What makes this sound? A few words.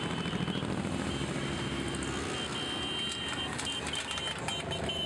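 motorcycle convoy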